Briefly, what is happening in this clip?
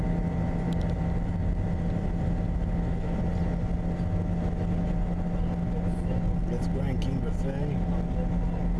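Steady drone of a car's engine and tyres heard from inside the cabin at highway cruising speed, with a low, even hum.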